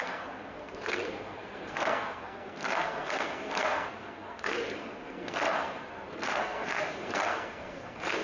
11 setembre 2021 in inde independencia 1